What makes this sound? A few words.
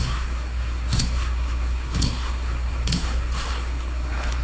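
mouse click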